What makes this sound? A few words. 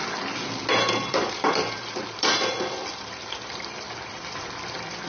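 cooking pan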